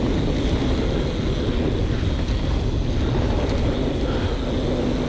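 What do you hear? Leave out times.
Wind rushing over the microphone and the rumble of fat bike tyres on the trail at speed.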